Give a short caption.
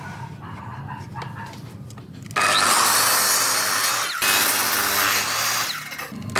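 Light knocks and clicks of wood being handled and marked.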